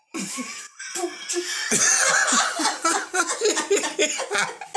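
People laughing heartily in a small room, breaking out suddenly just after the start and going on in a loud, uneven run of laughs.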